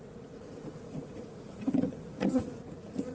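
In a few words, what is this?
honey bee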